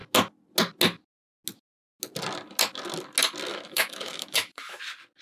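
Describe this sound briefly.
Small steel magnet balls clicking and rattling against one another as they are pressed and snapped into place.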